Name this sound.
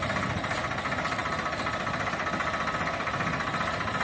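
tractor engine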